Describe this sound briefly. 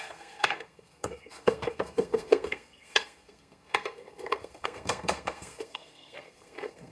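Metal parts of an ATV transmission being handled during disassembly: irregular clinks, taps and scrapes of bolts and the shaft against the metal gearbox case.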